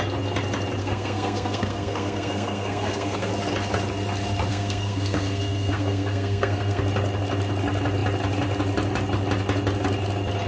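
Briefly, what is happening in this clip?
Electric motor running with a steady, unbroken hum. A few faint clicks lie over it.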